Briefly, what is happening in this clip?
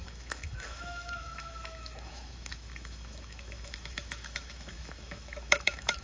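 Cats eating wet food from a tin.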